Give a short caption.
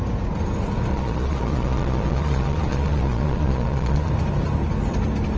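Peterbilt 379 truck's diesel engine running steadily at about 1,300 rpm while cruising at highway speed, heard from inside the cab with road noise.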